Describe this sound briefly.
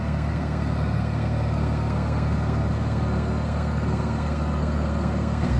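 Mahindra Yuvo 575 4WD tractor's four-cylinder diesel engine running steadily as the tractor drives.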